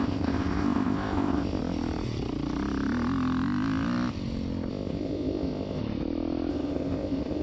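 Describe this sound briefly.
2023 Beta 390 Race Edition's single-cylinder four-stroke engine running hard as the bike is ridden off-road, revs rising and falling, with frequent short knocks.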